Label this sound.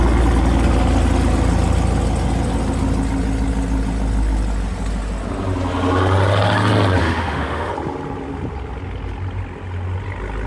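car engine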